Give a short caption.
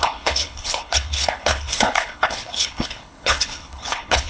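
A tarot deck being shuffled overhand by hand.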